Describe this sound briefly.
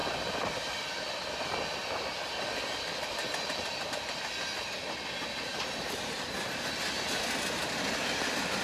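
Union Pacific freight train cars rolling past on the rails, a steady clatter of wheels over rail joints.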